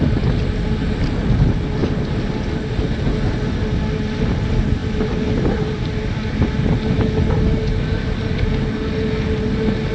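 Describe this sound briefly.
Wind rushing over the microphone of a camera on a moving bicycle, with the rumble of tyres on the paved trail and a steady hum throughout.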